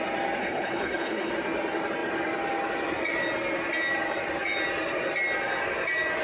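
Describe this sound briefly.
Garden-scale model trains running on outdoor track, with a steady rolling hum.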